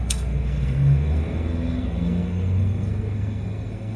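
Low rumble of a motor vehicle engine, its pitch shifting up and down, with one small click about a third of a second in.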